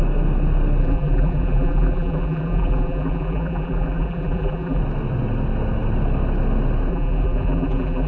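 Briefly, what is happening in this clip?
Steady low rumble of a heavy truck engine running during a concrete pour, with the wet concrete splattering onto the rebar and forms.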